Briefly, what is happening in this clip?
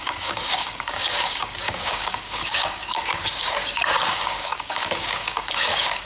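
A table knife stirring salt water in a plastic jug, scraping and clicking against the bottom and sides through undissolved salt.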